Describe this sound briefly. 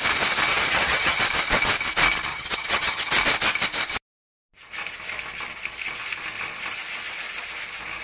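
Aluminium pressure cooker venting steam through its lid valve with a rough, fluttering hiss under pressure.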